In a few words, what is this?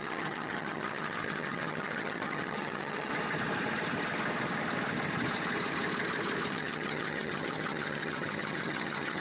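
tractor engine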